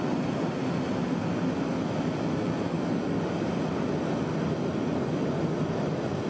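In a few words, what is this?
rocket engine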